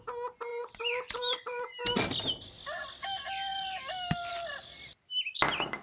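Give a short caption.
A string of short, edited sounds: chirping calls, held tones, a pitched glide and a few clicks, like animal and bird calls.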